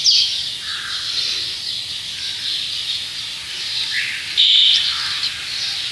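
Chopped onions and ginger-garlic paste sizzling in hot oil in an aluminium wok: a steady frying hiss, with short louder spurts just after the start and again near five seconds.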